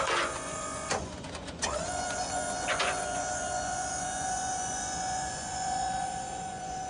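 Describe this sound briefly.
Autocrane 5005EH crane's electric-hydraulic pump running with a steady whine while the boom lift cylinder raises the boom.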